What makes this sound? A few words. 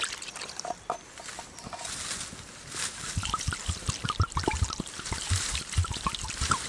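pouring liquid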